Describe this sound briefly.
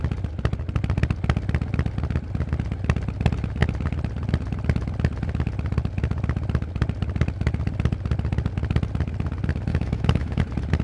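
Harley-Davidson Forty-Eight's 1200 cc V-twin running through Vance & Hines aftermarket exhausts: a dense, rapid string of sharp exhaust pulses over a steady low drone, with little change in engine speed.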